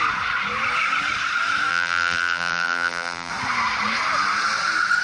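Tyres of a BMW E34 535i squealing without a break as the car drifts, with the M30B35 straight-six engine heard faintly beneath, its pitch rising and falling as it revs.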